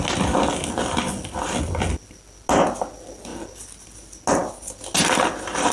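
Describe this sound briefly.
Fingers crushing and crumbling reformed gym chalk: dry, powdery crunching broken again and again by sharp snaps as chunks break apart.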